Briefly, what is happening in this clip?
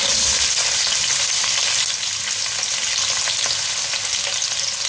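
Sliced onions freshly tipped into hot oil in an aluminium pot, sizzling with a steady frying hiss.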